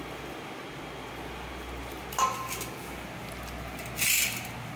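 A spoon clinks once against a stainless steel pan with a short ring, then scrapes briefly against the metal about two seconds later, over a steady low hum.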